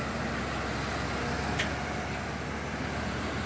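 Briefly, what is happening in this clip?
Volvo FH 440 truck's inline-six diesel engine pulling a tipper trailer up a wet dirt track, running steadily and easing slightly as it moves away.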